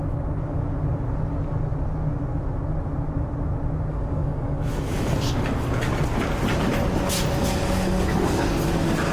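A deep steady rumble; about halfway through, the crinkling and crackling of a clear plastic sheet being moved and shaken joins in and grows louder.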